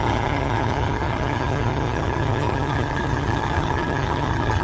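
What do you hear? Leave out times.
Volvo heavy truck's diesel engine idling steadily.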